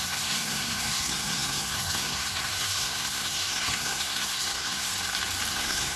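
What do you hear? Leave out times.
Marinated prawns shallow-frying in coconut oil in a steel pan over a low flame: a steady, continuous sizzle that eases a little as it goes on.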